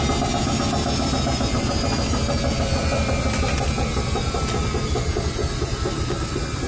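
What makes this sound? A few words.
washing machine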